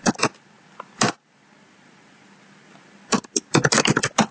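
Computer keyboard keystrokes typing shell commands: a few quick key presses, a single key press a little after a second in, then a pause of about two seconds and a fast run of typing near the end.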